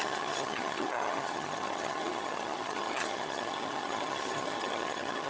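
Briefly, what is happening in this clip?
A steady hum and hiss of background noise, broken by a few light knocks and clicks.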